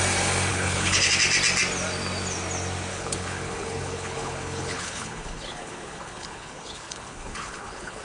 Groenewegje, Den Haag, Netherlands - Magpies building a nest.
Recording made form my window during the lockdown.
Two magpies are busy building a nest on tree just in front of my house.
During the pandemic seems that birds sing even louder.
The suspension of human activities cause sonic peculiarities in urban soundscape; the relationship between bio-phony and anthropo-phony seems more balanced.
Zuid-Holland, Nederland, 23 January 2021